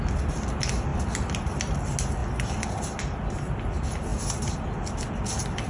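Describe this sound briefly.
Origami paper rustling and crinkling as it is folded and creased by hand, in scattered short crackles.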